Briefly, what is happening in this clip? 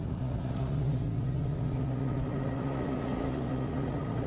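Cockpit noise of a Beechcraft King Air B100's twin Garrett turboprop engines and propellers in flight: a loud, steady drone with a strong low hum and fainter higher tones, holding an even power setting.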